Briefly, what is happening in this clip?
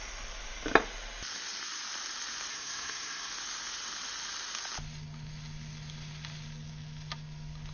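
Beef slices sizzling on a grill pan over a mini brazier's flame: a steady frying hiss.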